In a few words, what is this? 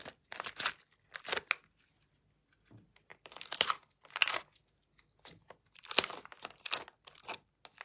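slime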